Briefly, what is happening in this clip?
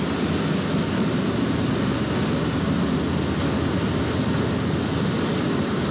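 A SeaStreak high-speed ferry's waterjet drives running steadily at speed, with churning wake water at the stern: a loud, even, deep rushing roar that does not change.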